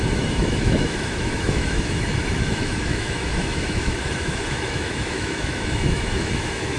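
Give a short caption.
Long freight train of open wagons rolling past.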